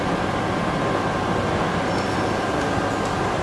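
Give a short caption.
Steady machine whir with a constant high hum running through it, and a couple of faint clicks.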